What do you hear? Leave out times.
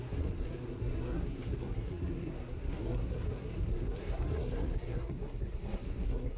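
Boat engine running steadily.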